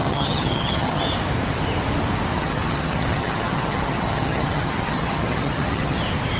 桃米里, Puli Township, Taiwan - Early morning
Early morning, Birds singing
Zoom H2n MS+XY
Puli Township, 桃米巷11-3號